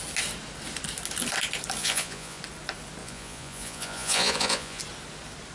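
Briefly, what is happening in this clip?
Ceramic cutter blade scoring through low-tack Frisket masking film on a pastel mat, with the film crinkling as it is held and lifted: scattered short scratchy clicks and rustles.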